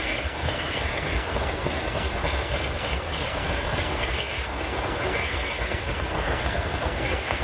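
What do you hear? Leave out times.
A long freight train of open gondola wagons rolling past, with a steady rumble of wheels on rail and a clickety-clack over the rail joints.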